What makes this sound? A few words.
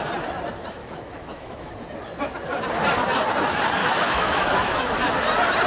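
audience laughter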